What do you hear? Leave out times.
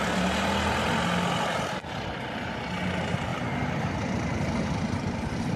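Diesel bus engine running as a single-deck bus pulls away and passes close by.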